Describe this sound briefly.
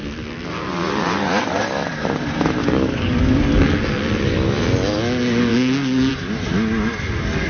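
Classic motocross motorcycles racing, their engines revving up and down as they accelerate and pass, several bikes overlapping.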